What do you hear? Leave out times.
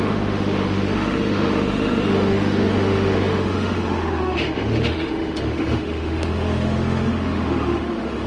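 Site dumper's diesel engine running steadily with a strong even note.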